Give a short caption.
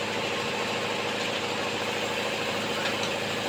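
Sawmill bandsaw running steadily, sawing a sengon (albasia) log.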